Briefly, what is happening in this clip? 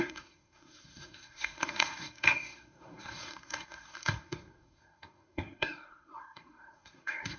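Charcoal-roasted duck being torn apart by hand and cut with a knife on a metal serving tray: irregular crackling tears of crisp skin and meat, with knife scrapes and light knocks against the tray.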